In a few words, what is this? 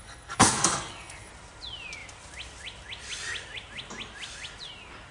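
wooden boards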